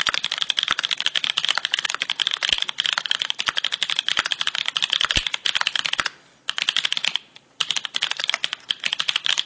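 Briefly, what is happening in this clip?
Continuous typing on a custom KMG TKL mechanical keyboard with an aluminium plate and no PE foam, its switches lubed POM linears built from Kailh red stems in Novelkeys Cream housings, under GMK Modern Dolch 2 keycaps: dense keystroke clacks with a few brief pauses.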